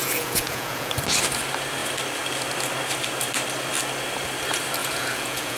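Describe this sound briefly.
Steady low room hum with a few scattered taps and knocks.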